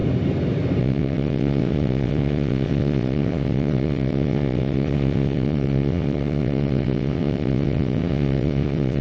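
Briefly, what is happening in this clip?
Steady cabin noise of an Embraer 195 jet airliner during takeoff and climb: the roar of its twin turbofan engines and rushing air, heard from inside the cabin, with a few faint steady tones and no distinct events.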